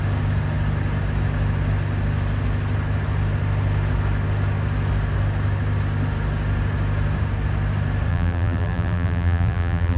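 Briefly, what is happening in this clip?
Boat engine running steadily at a constant speed, a low even drone with a steady hiss of water above it.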